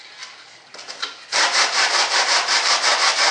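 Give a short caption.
Hand sanding: a sanding block rasping back and forth along a model airplane wing's edge to take out high spots.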